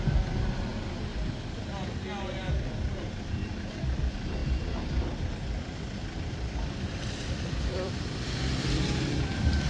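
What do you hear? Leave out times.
Slow stream of cars, vans and pickups passing close by on a wet, broken road: engines running at low speed with tyres rolling through mud, puddles and loose gravel.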